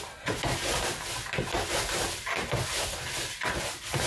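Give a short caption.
Sourdough dough being kneaded by hand in a plastic bowl.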